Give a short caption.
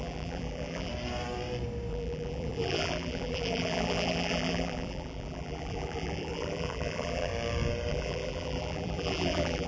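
Electric 450-size RC helicopter's motor and rotor whine, holding a fairly steady pitch while it flies overhead.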